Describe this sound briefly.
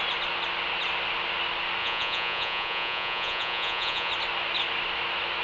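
Steady outdoor background hiss with short, scattered bird chirps throughout, over a faint steady low hum.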